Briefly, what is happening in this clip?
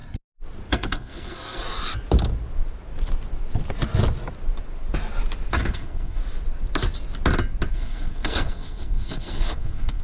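Wind rumbling on the microphone, with repeated knocks and clunks as a framed solar panel and its plastic mounting brackets are handled on a camper van's roof.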